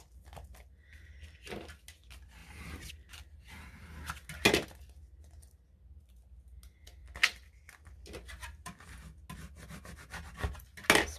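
Fingers rubbing and flexing a sheet of vinyl decal on transfer tape: papery rustling with three sharp crackles, about four and a half, seven and ten and a half seconds in. The back of the sheet is being rubbed so that stubborn decal pieces come up off the backing.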